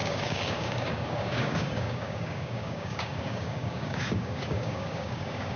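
Courtroom room noise: a steady low hum with scattered rustles and soft knocks as a wheelchair is pushed across the floor and up to a table.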